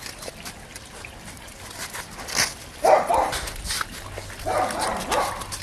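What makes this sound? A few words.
dog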